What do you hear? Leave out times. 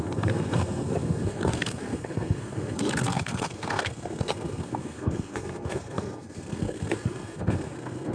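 Loaded bikepacking bicycle rolling and jolting down a rocky, brush-choked trail. It makes a continuous rattling, crunching noise with frequent sharp knocks, and branches scrape against the bike and the handlebar camera.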